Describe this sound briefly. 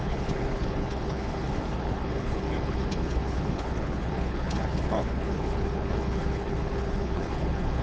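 Lorry cab noise at motorway speed: the engine's steady low drone with road and wind noise and a constant hum, and a few light ticks of cab rattle.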